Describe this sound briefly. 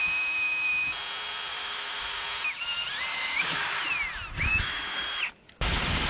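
DeWalt 20-volt cordless drill boring holes through a steel bracket plate. It runs in several long stretches with brief stops, and its whine rises and falls in pitch.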